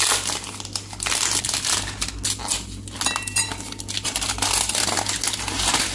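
Chocolate bar wrappers of plastic, foil and paper crinkling and crackling as they are unwrapped by hand, in close, irregular bursts.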